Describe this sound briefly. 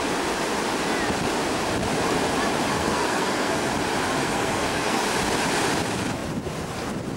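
Sea waves washing and breaking on a beach, with wind buffeting the microphone.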